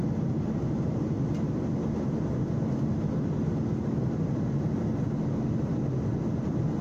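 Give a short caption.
Jet airliner cabin noise in cruise, heard at a window seat beside the engine: a steady, even low rumble of engine and rushing air with a faint steady hum in it.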